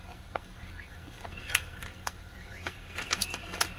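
Hand-cranked plastic meat grinder turning, with scattered sharp clicks and short squeaky chirps from its plastic parts as gummy candy is forced through the grinder plate, over a steady low hum. The clicks bunch together in a quick run near the end.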